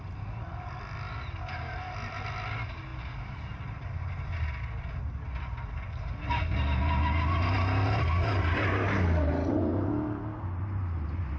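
Off-road race truck's engine revving hard as it approaches over the dirt track and passes close by. It is loudest from a little past halfway, and its pitch drops as it goes past before fading.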